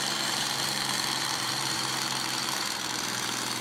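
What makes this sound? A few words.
tractor engine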